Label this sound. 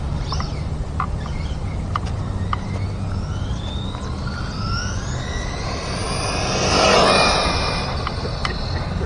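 RC car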